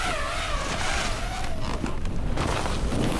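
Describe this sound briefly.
A snowboard riding and carving through powder snow, a rushing hiss of board and snow spray that builds.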